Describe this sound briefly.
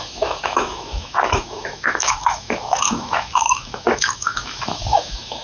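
Close-miked mouth sounds of chewing dense, sticky honey-fried yakgwa, with wet smacks and soft clicks.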